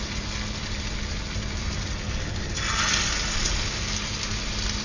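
Hot oil sizzling in a frying pan around red lentil and vegetable patties. About three seconds in the sizzle grows louder for a second or so as a second patty goes into the oil.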